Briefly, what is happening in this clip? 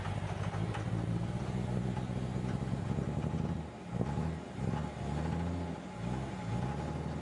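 A vehicle engine starting.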